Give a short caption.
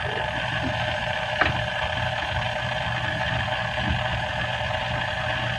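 Vintage Sunbeam stand mixer running steadily, its motor whirring as the two beaters churn thick fudge-brownie batter.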